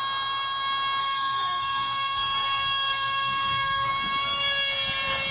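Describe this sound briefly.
Model airplane's motor whining at a steady high pitch at full throttle through the hand launch.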